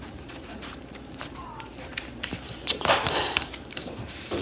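Light handling sounds: scattered faint clicks, then a sharp click about three seconds in followed by a brief rustle.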